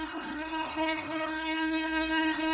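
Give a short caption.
The horn of the locomotive hauling the 12019 Howrah–Ranchi Shatabdi Express sounds two long blasts.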